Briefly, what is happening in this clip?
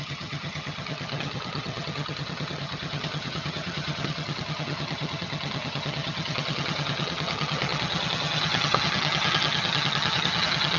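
Honda CB500X's parallel-twin engine running steadily as the motorcycle is ridden.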